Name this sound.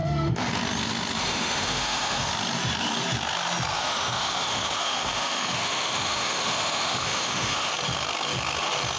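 electric drill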